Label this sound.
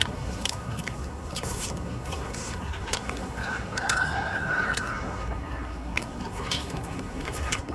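rooster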